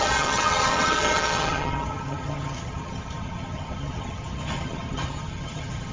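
Diesel locomotive's air horn sounding a steady multi-note chord that stops about one and a half seconds in, followed by a freight train rolling past with a steady low rumble and a few clacks of wheels over rail joints.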